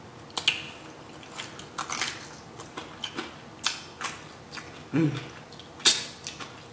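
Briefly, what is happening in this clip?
Close-miked chewing and biting of french fries and crispy fried chicken wings, with scattered short crunches and mouth clicks.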